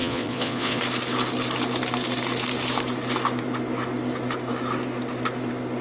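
Crinkling and small clicks of a paper tea bag being pushed down through the neck of a glass bottle of water, with fingers tapping the glass rim.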